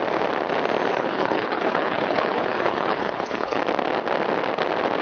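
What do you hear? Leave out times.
A fireworks barrage with many shells bursting at once: loud, dense, unbroken crackling and popping.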